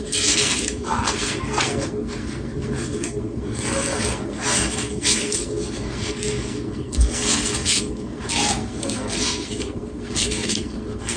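Oiled paper towel wiped around the rim of a metal muffin tin, faint soft swishing strokes about twice a second, over a steady low hum.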